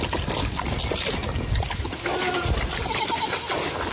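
Pot-bellied pigs munching lettuce, with scattered soft crunches, and a faint goat bleat about two and a half seconds in.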